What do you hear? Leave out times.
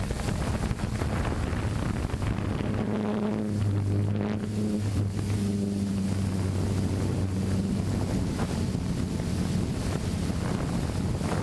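Multirotor drone's electric motors and propellers running in flight, heard from the onboard camera with wind buffeting the microphone.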